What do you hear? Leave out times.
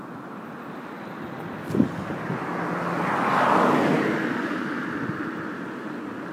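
Road traffic on a 40 mph dual carriageway: cars and vans drive past one after another, each pass swelling and fading, about six in all. There is a single sharp click late on.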